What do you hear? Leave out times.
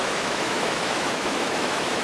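Steady rush of freefall wind over a helmet-mounted 360° camera's microphones: an even, unbroken roar of noise.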